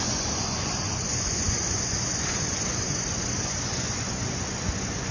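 Steady, high-pitched chirring of insects, with a low background rumble underneath.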